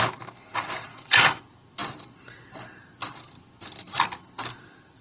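Light, irregular clicks and taps of cardboard jigsaw pieces being picked up and set down on a table, about ten in all, the sharpest about a second in.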